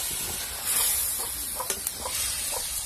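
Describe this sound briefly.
Raw chicken pieces hitting hot oil in an iron wok and sizzling loudly.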